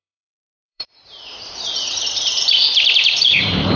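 Dead silence, then a short click about a second in, followed by birds chirping with a quick trill of notes over low background noise.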